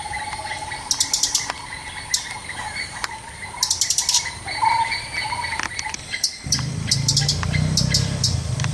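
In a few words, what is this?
nestling birds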